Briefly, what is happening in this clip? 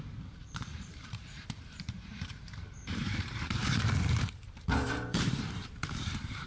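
Aggressive inline skates rolling over paving stones, with a scraping grind along a concrete ledge and sharp clacks, several times over, as the skates hit the ledge and the ground.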